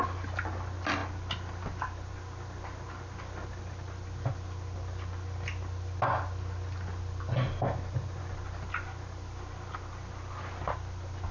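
A few sharp clicks and knocks from chopsticks and a metal bowl being handled at a table, the loudest about six seconds in, over a steady low hum.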